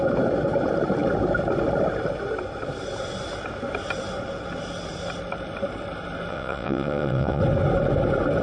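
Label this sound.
scuba regulator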